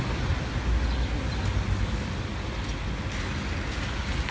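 Steady ambience of a wet street: a low rumble of distant traffic with a soft hiss above it.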